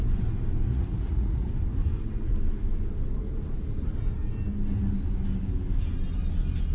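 City bus riding along, heard from inside the passenger cabin: a steady low rumble of engine and road noise, with a few brief high squeals about halfway through.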